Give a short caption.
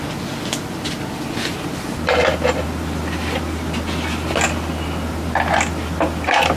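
Hand-assembly noises on a motorcycle: scattered clicks, taps and knocks of metal parts and hand tools being fitted.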